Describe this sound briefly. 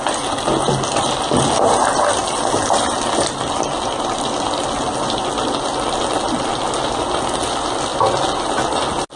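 Sheep bone curry bubbling in a metal pot on a gas stove, stirred with a wooden spoon.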